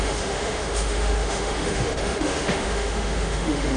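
Steady rumbling and rustling handling noise from a handheld microphone carried by someone walking, with a few faint clicks.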